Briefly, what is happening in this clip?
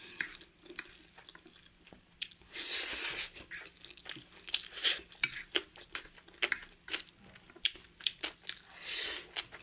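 A metal fork clinking and scraping on a ceramic plate while twirling noodles, with about six loud slurps of noodles being sucked in and chewing in between.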